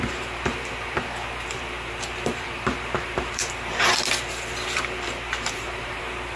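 Light clicks and taps of a glue stick and paper being handled on a tabletop, with a short paper rustle about three and a half seconds in, over the steady hum of an air conditioner.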